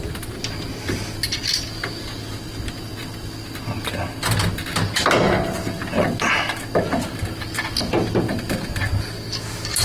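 Handling of a CO2 laser head's metal parts: scattered clicks and light knocks as it is worked free of its mount, with one louder clunk about halfway through, over a steady low hum.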